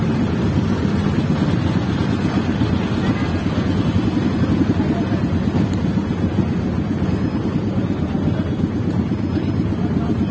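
A small vehicle's engine running steadily, heard from on board, with a low, rapid rumble and road noise.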